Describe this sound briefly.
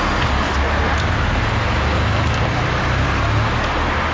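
Street traffic: a steady low road rumble.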